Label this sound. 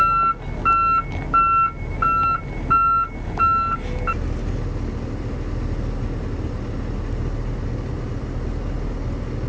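reversing alarm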